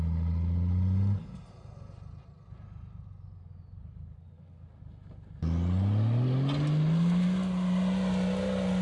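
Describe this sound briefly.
4x4's engine revving hard under load as it climbs a steep dirt slope. It comes in three bursts.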